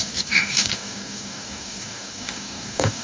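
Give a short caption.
Scattered small clicks and taps, irregular and sharp, from tools and small parts of a smartphone being handled during repair, over a faint low hum.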